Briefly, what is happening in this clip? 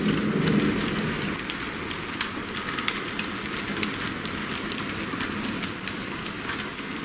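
Steady rain noise with scattered drop-like ticks, a storm rain soundtrack.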